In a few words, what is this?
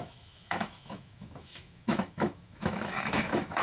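shower spray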